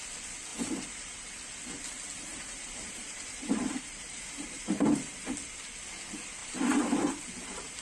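Water yam akara fritters deep-frying in hot oil in a pan, a steady sizzle as more batter drips into the oil. Short vocal sounds come and go over it, the loudest about four and a half seconds in.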